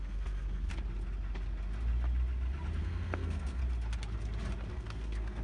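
Humvee's V8 diesel engine running, a loud low rumble heard from inside the cabin that swells about two seconds in, with scattered clicks and knocks over it.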